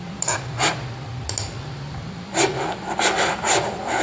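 Two faint, sharp computer mouse clicks about a second apart, then a few softer, fainter sounds near the end.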